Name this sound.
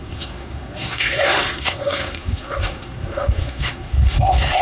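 bird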